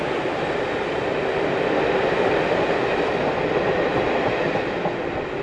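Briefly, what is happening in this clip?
Three-cylinder steam locomotive 60163 Tornado working a passenger train, its sound building as it approaches.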